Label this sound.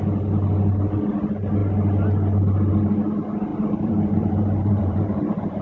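floatplane engine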